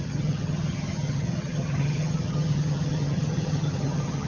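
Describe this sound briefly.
Steady low rumble of background noise, with nothing standing out from it.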